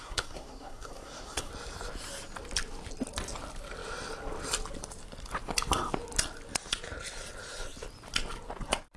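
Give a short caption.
Close-miked eating sounds of two people chewing rice, curry and fried pakora, with many small wet mouth clicks.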